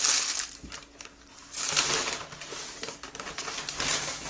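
Paper food wrapper crinkling and rustling as it is handled, in bursts: loudest at the start, again about two seconds in and near the end.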